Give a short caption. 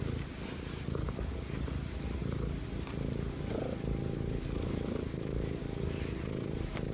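Orange tabby cat purring steadily as it is stroked on the head: a quiet, low rumble.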